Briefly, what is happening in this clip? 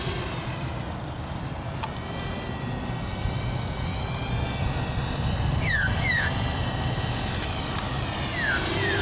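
Walkera F210 racing quadcopter's brushless motors and propellers whining, the pitch rising and falling with the throttle as it flies fast.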